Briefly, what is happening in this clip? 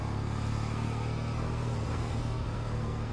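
Triumph Bonneville T100's parallel-twin engine running at low speed as the bike filters between lanes of slow traffic, under a steady rush of road and traffic noise.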